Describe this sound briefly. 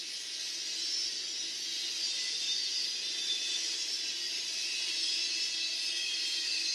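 Double-stack intermodal train rolling past close by: a steady high hiss of steel wheels on rail, with faint steady ringing tones in it.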